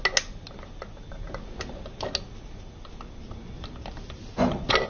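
Light metallic clicks and taps of hand-handled valve-gear parts as a hydraulic lash adjuster is tried into place on a D49 locomotive diesel's cylinder head, with a louder scrape near the end.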